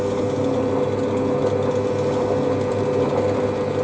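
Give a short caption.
Warco metal lathe running steadily in reverse with the lead screw engaged, its motor and gear train giving an even mechanical hum as the carriage is driven back after a thread-cutting pass.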